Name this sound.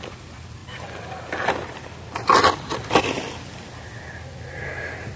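crunching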